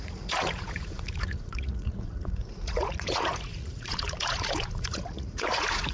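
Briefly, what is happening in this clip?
Lake water splashing and sloshing in a landing net as a netted rainbow trout is handled in the water, in about five short bursts over a steady low rumble.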